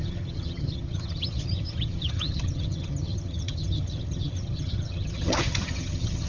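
A fishing rod cast: a single sharp swish of the rod through the air about five seconds in. Under it runs a steady low rumble of wind on the microphone.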